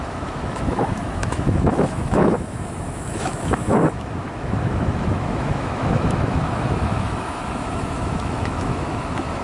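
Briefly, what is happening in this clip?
Wind buffeting the microphone and road rumble from a moving electric scooter.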